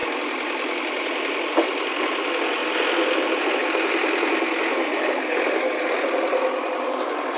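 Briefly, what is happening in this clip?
Diesel engine of a JCB backhoe loader running steadily under load while the backhoe digs soil. A few sharp knocks stand out along the way.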